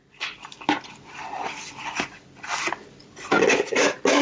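Rustling and scraping of a cloth dust bag being lifted out of a cardboard gift box, with a few light knocks; the loudest rustles come near the end.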